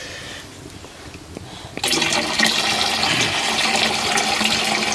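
Milky white liquid poured from a pot into a metal vessel: a steady stream of pouring and splashing that starts about two seconds in.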